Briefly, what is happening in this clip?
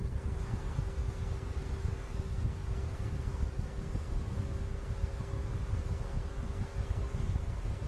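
Wind buffeting the microphone over the rush of water and the steady drone of a motorboat engine.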